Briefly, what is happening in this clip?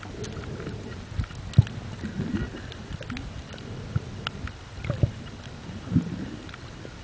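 Underwater sound through a camera: a muffled low wash of moving water.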